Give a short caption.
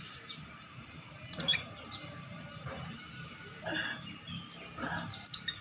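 Pet lovebird giving short, sharp, high-pitched chirps and shrieks, about half a dozen times, with softer calls between them.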